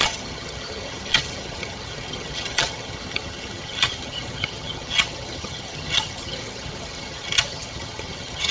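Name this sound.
knife carving wood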